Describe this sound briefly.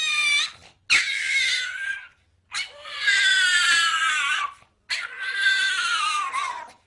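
Cat yowling: a few short, sharp calls.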